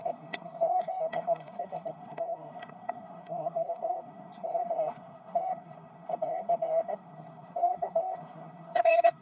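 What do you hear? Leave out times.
Morse code from a portable CW ham radio, a tone near 700 Hz keyed on and off in dots and dashes.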